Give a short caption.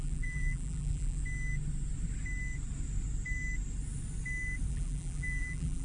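Nissan NV350 Caravan van moving at low speed in reverse.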